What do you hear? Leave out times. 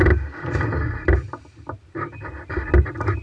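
Handling noise.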